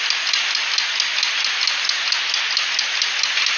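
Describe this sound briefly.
Wind-up mechanical kitchen timer ticking while it runs down. Its gear escapement gives a faint, fast, perfectly even train of light ticks.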